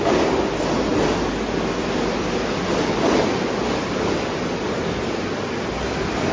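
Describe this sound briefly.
A Sydney Trains Tangara double-deck electric train pulling into an underground station platform.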